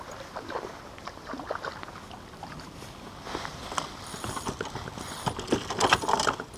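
Irregular rustling and knocking of an angler's jacket and fishing gear against the camera while reeling in and landing a fish from a kayak, busier and louder in the second half.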